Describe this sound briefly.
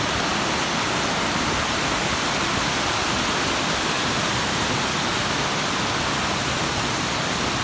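Waterfall and mountain stream rushing over rocks: a steady, even roar of falling and splashing water.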